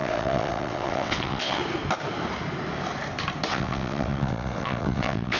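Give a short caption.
Skateboard wheels rolling over pavement, a continuous rumble as riders push along.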